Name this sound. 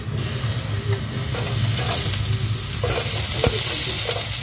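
frying garlic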